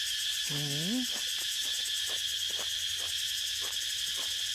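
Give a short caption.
Steady, high-pitched trilling of a cricket chorus, with the clicks and crunches of someone chewing close to the microphone.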